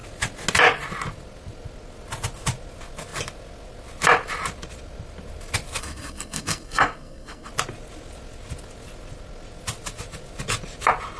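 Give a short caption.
Chef's knife slicing a whole apple into rounds on a wooden cutting board: four sharp knocks as the blade comes through the fruit onto the board, each with a short crisp crunch, and a few lighter taps between them.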